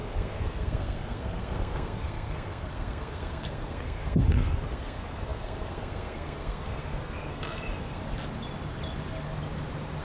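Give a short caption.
Steady chorus of insects, crickets.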